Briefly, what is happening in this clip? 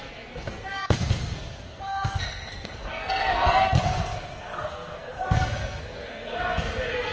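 Dodgeballs thudding and bouncing on a hardwood gym floor again and again, among players' shouts and talk.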